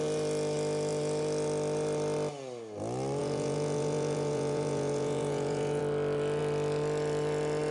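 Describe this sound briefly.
Mitsubishi TL231 23cc two-stroke brush cutter engine revved to full throttle and held there.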